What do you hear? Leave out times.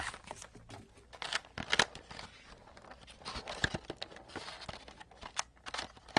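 Clear plastic clamshell tray of foil-wrapped chocolate eggs being crinkled and tapped by hand. A long dense run of crinkling comes first.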